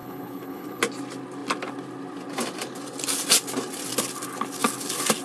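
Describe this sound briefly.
Scattered clicks, taps and knocks of metal baking gear handled on a kitchen worktop: a baking tray and a steel tart ring pressed into a sponge and lifted off.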